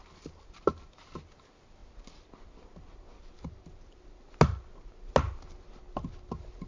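Scattered clicks and taps of small objects being handled at close range, with two sharper knocks a little under a second apart about two-thirds of the way through.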